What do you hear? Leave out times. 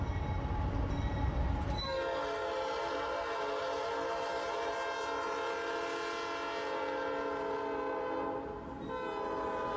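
Lead locomotive NS 4002's Nathan P5 five-chime air horn sounding the grade-crossing signal: two long blasts, a short one.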